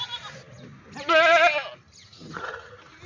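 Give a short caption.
Makhi Cheeni goats bleating several times in quavering calls.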